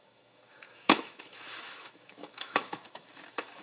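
Plastic VHS case being opened and the cassette handled: a sharp click about a second in, a brief rustle, then several lighter clicks and taps.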